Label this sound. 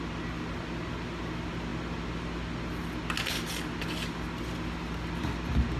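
spice shaker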